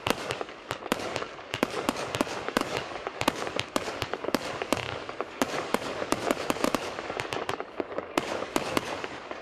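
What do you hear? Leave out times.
Lesli "Tsunami of Gold" 144-shot 25 mm firework compound cake firing: a rapid string of shell launches and aerial bursts.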